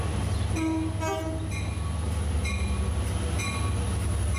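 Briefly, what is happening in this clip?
Long Island Rail Road DM30AC diesel locomotive arriving at a station.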